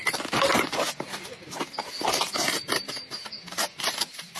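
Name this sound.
hammer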